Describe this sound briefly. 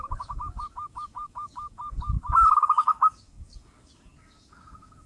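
Zebra dove (perkutut) cooing: three loud runs of rapid staccato notes, each trailing off into a softer, slower string of notes.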